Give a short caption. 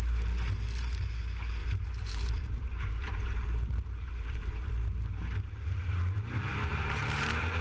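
Jet boat running at speed across choppy lake water: a steady, loud low rumble of engine and wind buffeting the bow-mounted microphone.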